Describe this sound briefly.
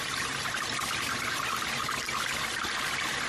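Steady rush of a small mountain creek's running water.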